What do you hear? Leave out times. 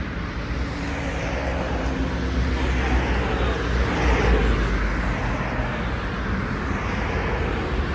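City street traffic: vehicles passing one after another over a steady low traffic rumble.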